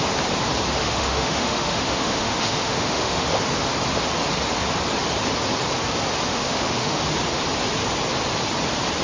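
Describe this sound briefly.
Steady rush of river water, an even noise that does not change and covers every other sound.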